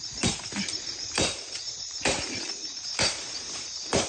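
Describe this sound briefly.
Machete chopping into a fallen tree trunk.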